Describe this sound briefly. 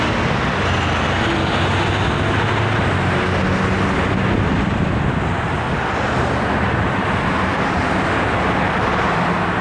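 Steady road traffic noise from cars and trucks passing and pulling away through a multi-lane intersection.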